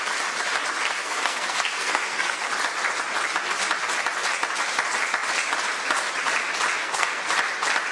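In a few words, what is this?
applause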